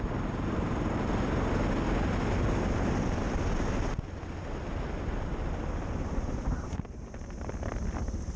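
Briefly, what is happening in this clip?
Suzuki DR650 single-cylinder four-stroke engine running as the motorcycle rides slowly over gravel, heard from a helmet-mounted camera.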